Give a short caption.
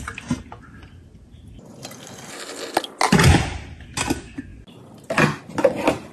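Irregular taps, clicks and knocks of pancake cooking: a silicone spatula working in a nonstick frying pan and pancakes being handled on a wire rack and plate.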